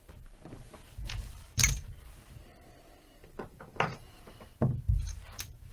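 Casino chips being handled and set down on the craps layout: a few separate clicks and light knocks, the sharpest about two seconds in and again near the end.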